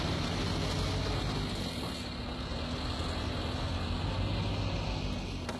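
Heavy diesel engine of a loaded timber truck running steadily, a deep low hum with road and mechanical noise over it.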